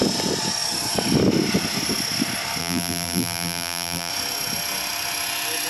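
Electric 550-size RC helicopter hovering, its motor and rotor giving a steady high-pitched whine.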